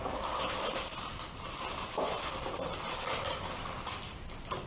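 Cardboard box and plastic packaging being handled, rustling and crinkling as items are pulled out, with one sharp tap about two seconds in.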